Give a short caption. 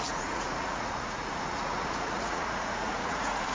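Steady outdoor background noise, likely distant traffic, with a few short knocks and clicks scattered through it.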